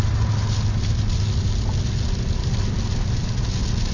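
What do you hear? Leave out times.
Duramax turbodiesel pickup heard from inside the cab while driving: a steady low engine drone mixed with road noise.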